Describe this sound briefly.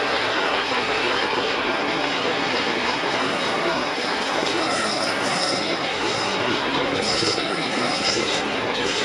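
VIA Rail LRC passenger train passing at speed: a loud, steady rush of wheels on rail.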